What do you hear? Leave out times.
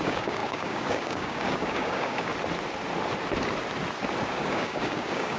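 Steady rain falling through leafy forest, with scattered sharp drops ticking close by.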